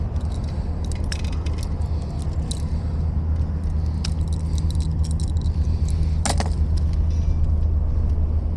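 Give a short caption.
A hooked bass being brought to a kayak and lifted aboard: scattered clicks and rattles of tackle and handling.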